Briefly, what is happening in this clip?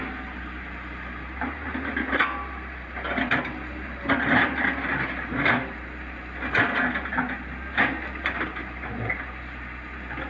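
Tata Hitachi 210 excavator digging, its diesel engine running with a steady low hum while the bucket scrapes and breaks into hard dry earth and roots. Frequent clusters of sharp cracks and clatter come from the digging.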